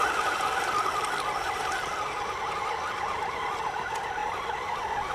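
Modded 4x4 RC truck's two electric motors and drivetrain whining steadily, the pitch wavering up and down.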